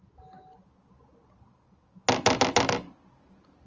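A short clatter of about five sharp clicks in quick succession, a little over two seconds in, standing out against quiet room tone.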